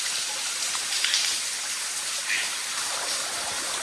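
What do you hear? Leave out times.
Water trickling and dripping over rocks from a seeping cliff overhang.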